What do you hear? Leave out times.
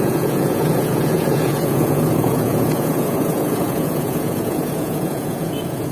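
Electric power-tool motor running steadily.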